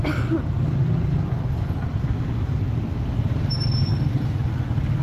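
Street traffic: a steady low engine rumble from motorcycles and motor tricycles on the road, with one motorcycle riding past.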